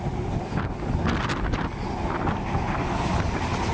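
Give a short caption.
Freight train of double-deck car-transporter wagons passing close at speed: a continuous loud rush of wheels on rail and wind, with a steady scatter of clicks and clatter from the wheels over the track.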